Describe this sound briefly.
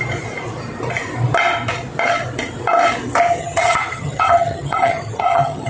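Wooden spoon stirring small pieces of asafoetida in a little sesame oil in a stone-coated nonstick frying pan.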